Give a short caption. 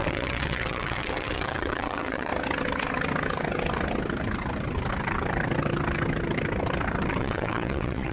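Grumman Wildcat's radial engine and propeller during a low display pass.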